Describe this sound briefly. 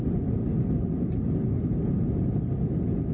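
Steady cabin roar of a jet airliner climbing after takeoff, heard from a window seat over the wing: a deep, even rush of engine noise and airflow with a faint steady hum higher up.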